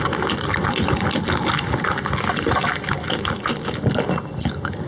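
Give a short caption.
Close-miked chewing of raw croaker sashimi: a dense run of small mouth clicks.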